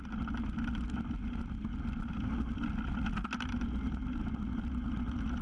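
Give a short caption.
Mountain bike descending a stony dirt track: steady wind noise on the bike-mounted camera's microphone over the knobby tyres crunching on gravel, with frequent sharp clicks and rattles from the bike.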